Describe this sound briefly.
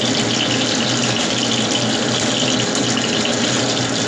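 Fish deep-frying in hot oil, a steady sizzle throughout, with light knife strokes on a wooden cutting board.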